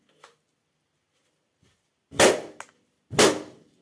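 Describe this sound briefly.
Latex party balloons bursting one after another under a stockinged foot.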